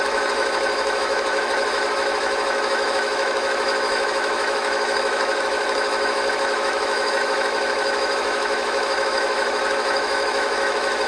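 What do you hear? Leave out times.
Home-movie film projector running: a steady mechanical whirr and rapid clatter that does not change.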